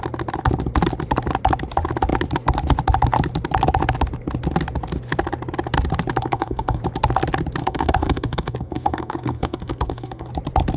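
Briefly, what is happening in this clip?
Typing on a computer keyboard: quick, irregular keystrokes in runs with short pauses, as code is entered.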